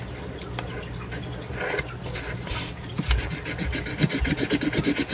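Colored pencil scribbling on paper, faint at first, then rapid, even back-and-forth coloring strokes from a little past halfway.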